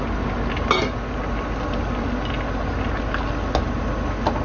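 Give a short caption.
A metal ladle clinking and scraping against a stainless steel pan while stirring a chicken stew with potatoes and carrots: about twenty scattered sharp clinks over a steady background hum.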